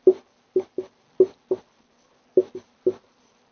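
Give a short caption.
Writing on a surface.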